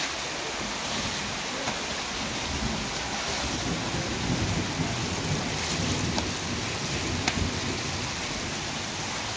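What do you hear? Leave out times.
Heavy rain pouring steadily, drops splashing into puddles on a concrete yard.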